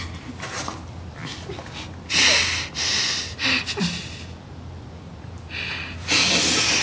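Close-up breathing of two people kissing: a series of short, sharp breaths through the nose and mouth, heaviest about two seconds in and again near the end, over a low steady room hum.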